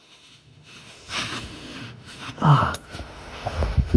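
A washer and nut being handled and fitted back onto a bolt on a snowmobile's suspension: hands rubbing and scraping on metal, a sharp metallic clink about three seconds in, and a few dull knocks near the end.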